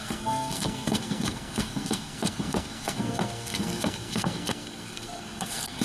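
Meat cleaver chopping cooked meat on a thick round wooden chopping board: steady chops about three a second, a brief pause, then quicker chops near the end.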